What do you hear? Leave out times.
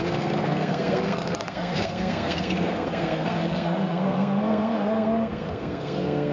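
Several rallycross Super Cars racing, their engines revving up and dropping back through gear changes, with short sharp cracks among them.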